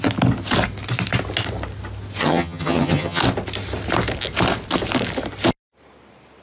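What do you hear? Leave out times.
Hands kneading and pressing soft fluffy slime, with a dense run of quick, irregular sticky pops and crackles as air pockets in the slime burst.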